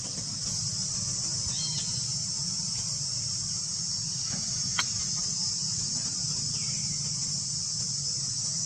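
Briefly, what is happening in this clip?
A steady, unbroken high-pitched chorus of insects.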